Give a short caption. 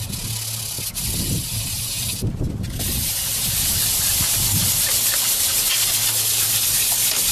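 Hand-sanding the cast-iron deck of a Toyota 1KZ-TE diesel block with 180-grit wet-and-dry paper on a sanding block, worked in circular strokes to clean up the block top. It is a steady abrasive hiss, broken by several brief pauses.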